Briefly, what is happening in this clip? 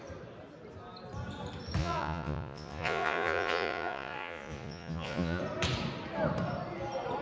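Volleyball rally in a large gym: the ball being struck, with sharp slaps and bounces, while players shout calls across the court, all echoing in the hall.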